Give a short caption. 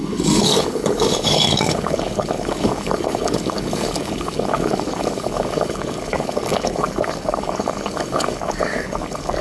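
Potato and aubergine curry simmering and bubbling in a clay handi, stirred with a wooden ladle, with a few sharper knocks of the ladle and clay lid.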